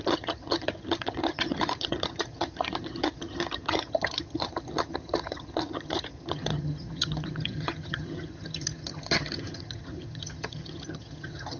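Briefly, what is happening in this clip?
Close-miked crunching and chewing of crispy fried pork belly (lechon kawali): a long run of sharp, crackling bites with wet chewing in between.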